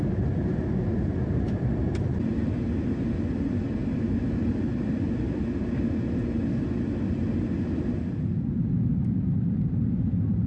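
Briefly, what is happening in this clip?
Steady low rumble of airflow and engine noise inside an Airbus A380's passenger cabin on descent.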